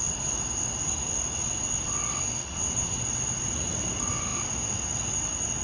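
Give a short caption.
Dusk chorus of crickets and katydids.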